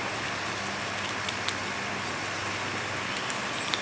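Red squirrel eating seeds, faint: a few small sharp clicks of shells being nibbled, bunched together a little past the first second and once more near the end, over a low steady hiss.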